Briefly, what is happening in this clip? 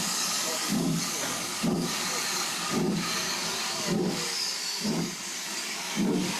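Steam locomotive pulling away with its cylinder drain cocks open.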